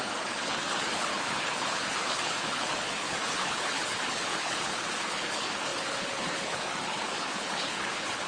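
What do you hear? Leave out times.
Heavy rain pouring down on the train and platform, heard from inside the driver's cab as a steady, even hiss with a few faint ticks; the uploader suspected the downpour was mixed with hail.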